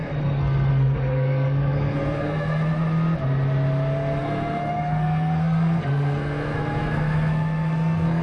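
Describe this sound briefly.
McLaren 650S GT3 race car's twin-turbo V8 heard from inside the cockpit, running hard on track. The engine note climbs steadily as the car accelerates.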